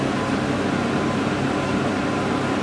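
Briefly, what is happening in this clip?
A steady mechanical hum with hiss, unchanging throughout, with no distinct knocks or calls.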